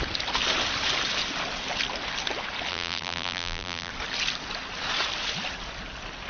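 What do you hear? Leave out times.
Wind blowing on the microphone over sea water sloshing and splashing against a harbour wall, swelling in several louder surges.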